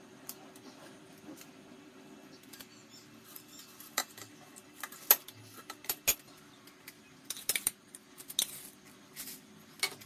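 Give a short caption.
Scattered clicks and clinks of steel kitchenware being handled: a stainless steel plate and mixer-grinder jar knocked by scissors, lid and utensils.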